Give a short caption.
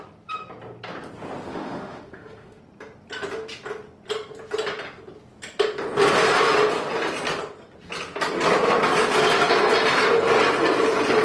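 Light metallic clicks and clinks of a socket being handled and worked onto an impact wrench's anvil.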